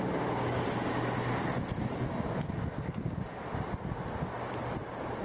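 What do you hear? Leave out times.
Steam locomotive hauling a passenger train toward the listener.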